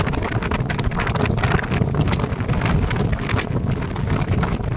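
Wind buffeting the microphone: a loud, continuous low rumble with a dense crackle over it.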